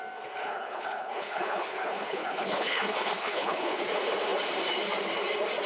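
Level-crossing warning bell ringing in even repeating pulses. About two seconds in it is drowned out as a Shizuoka Railway 1000 series electric train runs over the crossing, its wheels rumbling and clacking over the rail joints.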